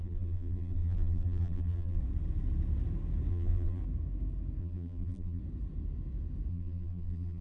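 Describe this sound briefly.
Car engine and road rumble heard from inside the cabin while driving.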